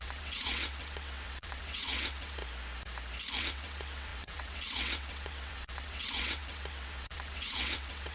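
Crunchy bites into a chocolate or candy bar: six short, sharp crunches of the same shape, about one every second and a half, over a low steady hum. The sound cuts off abruptly near the end.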